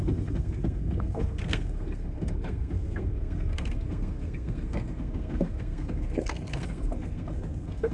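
Steady low rumble of a boat on the water, with scattered light knocks and clicks.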